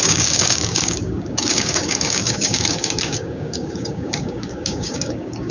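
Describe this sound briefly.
Clear plastic plant sleeves crinkling and leaves rustling as a hand handles wrapped potted plants.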